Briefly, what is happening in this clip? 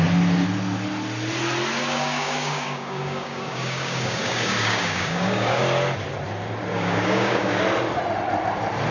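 A Limited Late Model dirt-track race car's V8 running hard on a qualifying lap, the engine note repeatedly rising down the straights and falling as the driver lifts into the turns.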